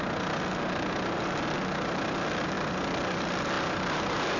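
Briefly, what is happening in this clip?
Racing lawn mower engine running hard at racing speed, loud and steady, as heard from the driver's helmet camera.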